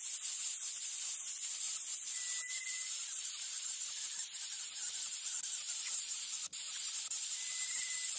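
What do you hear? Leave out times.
A steady high hiss.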